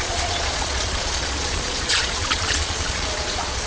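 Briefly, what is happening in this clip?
Pond water splashing and swishing as a hand net on bamboo poles is pushed through it.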